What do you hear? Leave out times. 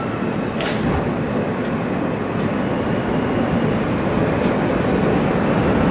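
Inside a New York City subway car: steady running noise.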